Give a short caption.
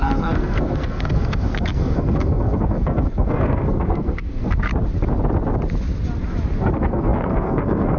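Wind buffeting the microphone in a steady, loud rumble, with snatches of voices underneath.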